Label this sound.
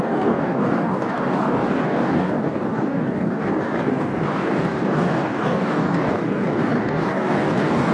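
wind noise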